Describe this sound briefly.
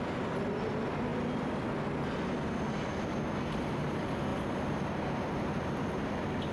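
Loud steady rumble of a fire engine's diesel engine running at low speed amid dense street traffic noise.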